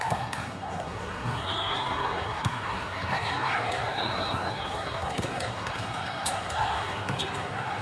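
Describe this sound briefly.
Volleyball match in a large echoing hall: players and spectators talking and calling out.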